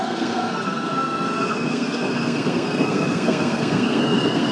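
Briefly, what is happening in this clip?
R160 subway train running on elevated tracks: a steady rumble of wheels on rail with a low steady hum and a few sharp clicks.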